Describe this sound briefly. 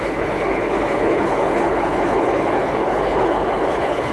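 Singapore Circle Line MRT train running through an underground tunnel, heard from inside the carriage: a steady rumble and rush of wheels and motors that swells slightly a couple of times.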